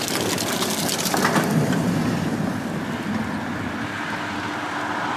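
ČKD Tatra KT4D articulated tram moving along the track, its steel wheels running on the rails with a low rumble and many small crackles and clicks.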